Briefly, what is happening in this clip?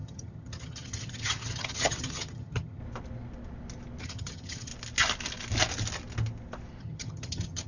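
Trading-card pack wrappers from 2023 Topps Cosmic Chrome being torn open and crinkled by hand. The crackling comes in irregular clusters with short quieter pauses between packs.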